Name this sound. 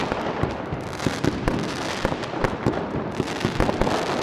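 fireworks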